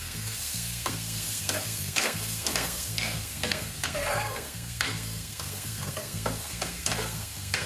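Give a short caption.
A metal chef's spoon stirs and scrapes a thick curry sauce in a steel frying pan, clicking against the pan, while the sauce bubbles and sizzles over a gas flame as it simmers down to thicken.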